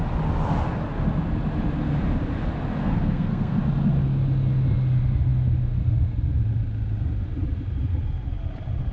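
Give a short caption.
Yamaha SMax scooter's single-cylinder engine heard while riding.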